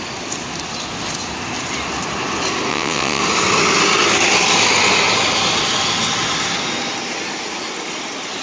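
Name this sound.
bus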